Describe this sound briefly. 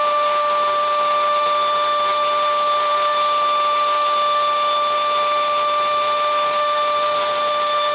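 Marine travel lift's hydraulic drive whining steadily as it lowers a catamaran in its slings.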